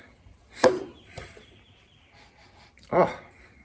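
Beer pouring from a can into a glass, trailing off in the first moments, then a single sharp knock about a second in.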